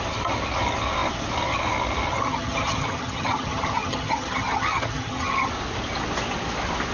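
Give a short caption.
Aquarium water trickling and splashing over a steady low hum, with scattered small sounds.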